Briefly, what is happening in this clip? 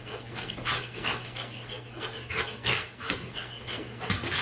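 Large shaggy dog panting hard and fast during rough play-wrestling, with scuffling and bumping against a dog bed and floor.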